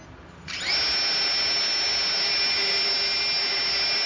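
Electric RC car motor, powered from an 18-volt Ryobi lithium drill battery through an RC airplane speed controller, spinning up quickly under no load. About a second in it settles into a loud, steady, high-pitched whine.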